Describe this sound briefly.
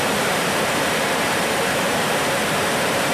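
Jet engine and airflow noise inside a jet's cockpit: a steady, loud rushing hiss with faint, steady high whines riding on it.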